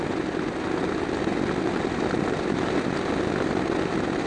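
Suzuki Sixteen scooter's single-cylinder engine running steadily while riding, with an even rush of wind and road noise.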